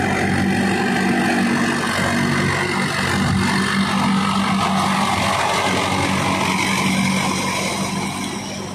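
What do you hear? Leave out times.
Mahindra 595 DI tractor's diesel engine running steadily under load as it pulls a rotary tiller through flooded, muddy paddy, the tiller churning the mud and water.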